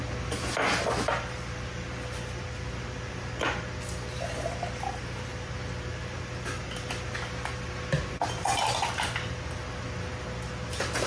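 Glass bottles and drinking glasses knocked and set down on a granite countertop, clinking sharply in a few clusters, with a short pour of liquid into a glass near the middle. A steady low hum runs underneath.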